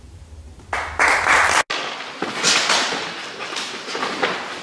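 Audience applause and clapping breaking out about a second in, cut off abruptly by an edit; then a few short, sharp sounds from a pencak silat sparring pair at close quarters.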